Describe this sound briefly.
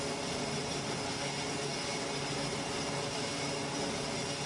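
E-2D Hawkeye's twin turboprop engines running steadily on a carrier deck before a catapult launch, with a constant propeller drone.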